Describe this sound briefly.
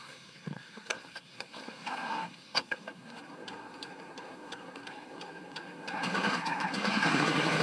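A Pfaff Quilt Ambition 2.0 sewing machine stitching stretchy fabric with its IDT dual-feed switched off. After a few light clicks.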